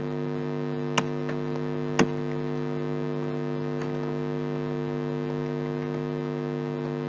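Steady electrical mains hum in the recording chain, with two faint short clicks about a second apart near the start, likely computer keyboard keystrokes.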